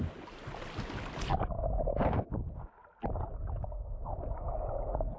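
Wind buffeting the microphone and river water rushing past the hull of a wooden canoe running upriver through shallow rapids, with a low rumble underneath. The sound dips out briefly about two and a half seconds in.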